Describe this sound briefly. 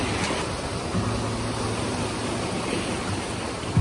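Sea waves washing and wind rushing over the microphone in a steady noise.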